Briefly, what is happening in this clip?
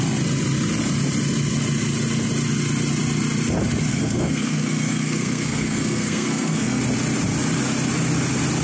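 Engine and road noise of a moving vehicle heard from on board.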